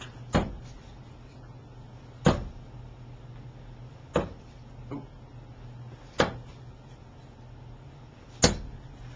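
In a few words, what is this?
darts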